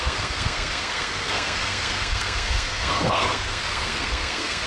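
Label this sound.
river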